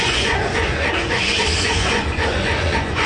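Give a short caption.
A newborn Dogue de Bordeaux puppy breathing quickly.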